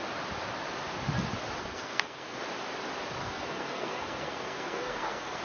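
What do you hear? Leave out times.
Water rushing over a low river weir, a steady even roar, with a few brief knocks and faint distant voices over it.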